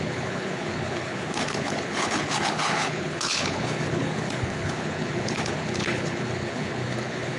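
White foam pieces being handled and worked with a craft knife, giving bursts of crackly rustling and clicks: a cluster from about one and a half to three and a half seconds in, and a few more around six seconds.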